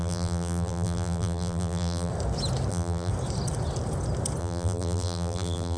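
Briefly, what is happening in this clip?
Hoofbeats of a ridden horse moving on soft arena dirt, faint scattered footfalls over a steady low rumbling noise.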